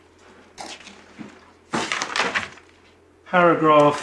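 Paper rustling as pages of hearing bundles are turned, in a few short bursts, then a brief spoken sound near the end.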